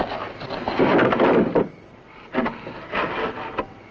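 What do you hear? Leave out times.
Rustling, scraping and wooden knocks from someone moving about on straw under a wooden wagon. They come in several bursts.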